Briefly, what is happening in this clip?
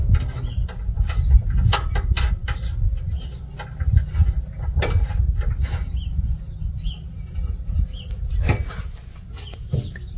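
Irregular metallic clicks and clinks as bolts and a steel steering box brace are handled and threaded in by hand, over a steady low rumble.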